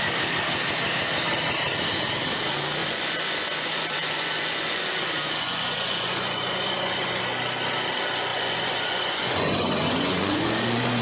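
Kawasaki FH680V 23 hp V-twin engine on a zero-turn mower running loudly and steadily, with new ignition coils fitted to cure sputtering and dying under load. Near the end its pitch rises and falls briefly.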